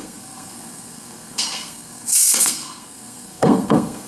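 Sharp knocks on wood as the door's head stop is set into the groove at the top of the door jamb: two pairs of quick knocks, then a lighter one just before the end.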